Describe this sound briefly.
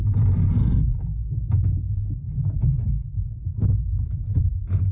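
Small boat's outboard motor idling with a steady low rumble, under irregular knocks and rustling as the anchor rope is hauled in hand over hand against the boat's side.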